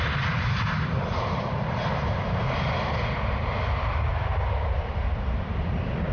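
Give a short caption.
Ryanair Boeing 737 taking off at full thrust.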